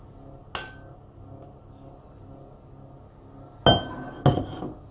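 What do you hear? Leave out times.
Stainless steel mixing bowl clanking.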